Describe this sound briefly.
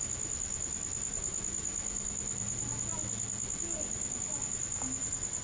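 A cricket trilling steadily in the background: a faint, high, rapidly pulsing chirp that keeps going without a break.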